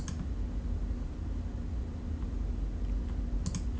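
Computer mouse clicking: a quick double click just after the start and another near the end, over a faint low hum.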